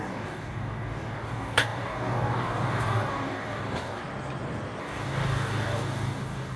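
A few sharp metallic clicks from a motorcycle monoshock and hand tools being worked in a bench vise while its retaining clip is fitted. The loudest comes about one and a half seconds in. Under them runs a steady low engine hum that swells and fades.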